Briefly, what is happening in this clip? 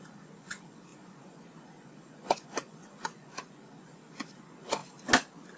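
A scattering of sharp taps and clicks with a few faint high bird chirps.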